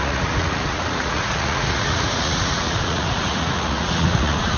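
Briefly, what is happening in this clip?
Heavy ocean surf breaking and washing over rocks in a steady rush, with wind rumbling on the microphone.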